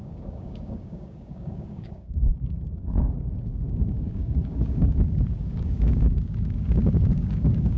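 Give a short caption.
Thunderstorm: continuous low rolling thunder.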